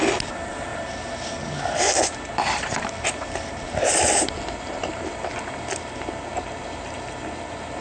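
A person slurping spicy instant noodles from a cup with chopsticks: short slurps, a fainter one about one and a half seconds in and the loudest about three and a half seconds in, with small clicks of chopsticks and mouth sounds between.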